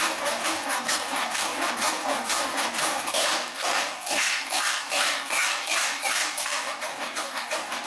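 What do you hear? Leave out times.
Vintage MWM single-cylinder stationary diesel engine with a large flywheel, running with a steady rhythmic beat of firing strokes.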